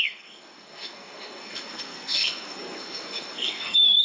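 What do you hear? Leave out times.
Oriental magpie-robin (kacer) singing in its loud 'nyemplong' style: four bursts of rapid, sliding whistled notes, with softer chirps over a steady hiss in between.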